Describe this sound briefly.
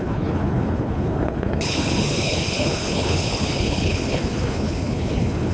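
Forest ambience: a high, steady insect drone over a constant low rumble.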